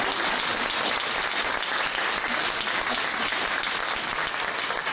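Audience applauding: many people clapping steadily and loudly.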